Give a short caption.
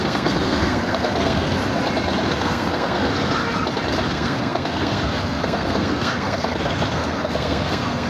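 BNSF coal train's hopper cars rolling steadily past, a loud continuous rumble of steel wheels on rail.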